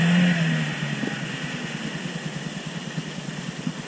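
Chevrolet Niva's engine, heard faintly, swelling briefly in the first second as it is revved, then running steadily at low revs while the SUV crawls through a deep puddle.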